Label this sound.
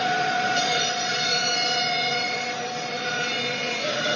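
router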